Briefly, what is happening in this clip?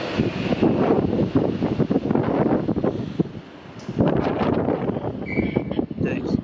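Northern Class 150 diesel multiple unit pulling away and running off over the pointwork, its engine and wheel noise fading into the distance, with wind buffeting the microphone.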